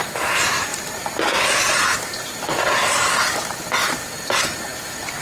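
Knife blade scraping diced boiled egg off a thin flexible cutting board into a soup pot: about three short scrapes, with a few light taps and clicks of the knife and board.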